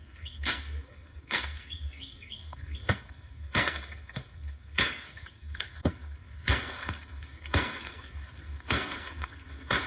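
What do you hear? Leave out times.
Machete chopping into branches and wood.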